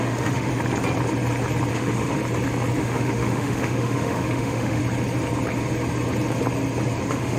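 A pot of pork kimchi jjigae bubbling at a steady boil, over a constant low hum, with a couple of faint clicks.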